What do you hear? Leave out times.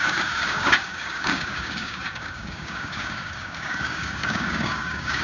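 Fendt 936 tractor's diesel engine running under load with an FAE forest mulcher's rotor spinning, shredding young pine trees, with a steady high whine and scattered cracks and knocks of wood being chipped.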